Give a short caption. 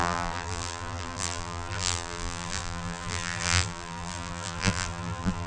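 Plastic bucket and lid being handled.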